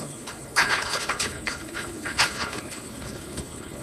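A few faint, sharp clicks and knocks spread over the first half, a metal ladder being handled and set against a pole, with low voices in the background.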